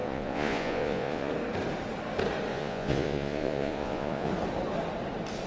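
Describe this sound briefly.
Judokas' bodies and feet thudding and slapping on the judo mats during a bout.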